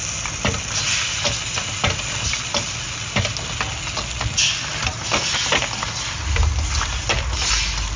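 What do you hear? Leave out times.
Crabs in a sauce sizzling in a hot stainless wok while being stirred and ladled.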